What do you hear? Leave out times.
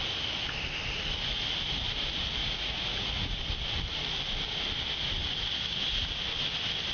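Hurricane wind gusting outdoors over a steady high hiss, with the wind buffeting the microphone in low rumbles.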